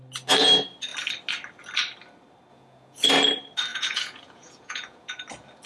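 Metal cake server clinking against a cut-glass tumbler: three main strikes about two and a half seconds apart, each with a short glassy ring, and lighter taps and scrapes between them.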